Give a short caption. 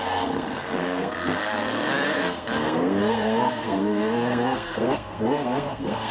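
KTM 125 EXC two-stroke dirt bike engine, heard from the rider's helmet, revving hard and dropping back over and over as the rider works the throttle and shifts along a twisting trail.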